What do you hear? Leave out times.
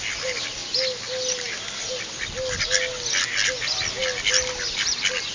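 Mallards and their ducklings calling on the water.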